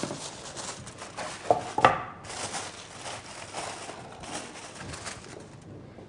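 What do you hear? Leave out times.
Aluminium foil crinkling and rustling as it is pressed down over a casserole dish.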